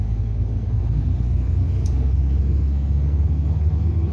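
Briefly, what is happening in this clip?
Minibus engine and road noise heard from inside the passenger cabin, a steady low rumble.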